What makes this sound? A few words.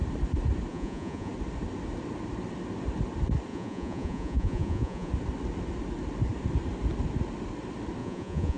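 handling noise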